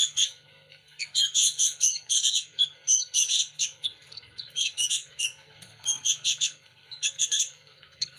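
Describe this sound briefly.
Two fledgling sooty-headed bulbuls (kutilang) giving begging calls while being hand-fed.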